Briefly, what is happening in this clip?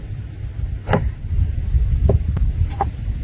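Knife chopping food on a wooden cutting board.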